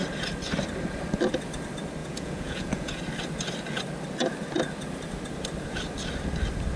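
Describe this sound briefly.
Distant road traffic rumbling, swelling and fading, with a few sharp clicks and taps close by.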